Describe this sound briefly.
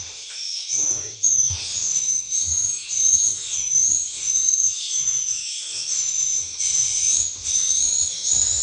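Recorded swiftlet calls played through horn tweeters.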